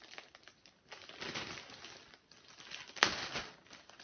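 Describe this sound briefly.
Thin white crinkly wrapping being handled, crumpled and twisted by hand: continuous irregular crinkling and rustling, with a few sharp, louder crackles.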